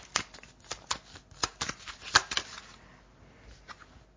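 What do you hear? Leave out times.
Oracle cards being shuffled and handled: a quick, irregular run of snaps and taps with short pauses.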